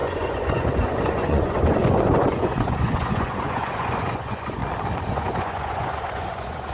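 Engine and road noise of a moving vehicle, a steady low rumble, with a brief louder rush of noise about one to two seconds in.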